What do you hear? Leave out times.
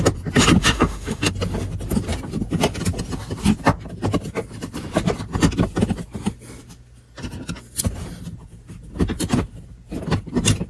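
Handling noises as a steel dash bracket carrying a riveted plate and module is worked back into place under a car's dashboard: irregular knocks and clicks of metal against metal and plastic, with rubbing and scraping between them.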